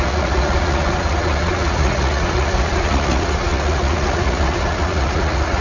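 A heavy truck's diesel engine idling steadily.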